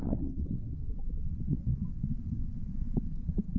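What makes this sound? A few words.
scuba bubbles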